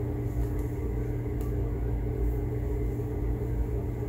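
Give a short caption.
Steady low room hum carrying a couple of faint steady tones, like a fan or appliance running.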